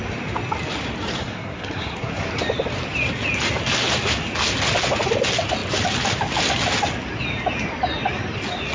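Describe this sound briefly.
Wild junglefowl roosters clucking in two runs of quick, low, evenly spaced clucks, with crackling rustle of dry leaf litter as they forage.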